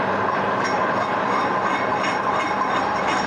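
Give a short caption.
Electric arc welding, running steadily, with a low steady hum underneath.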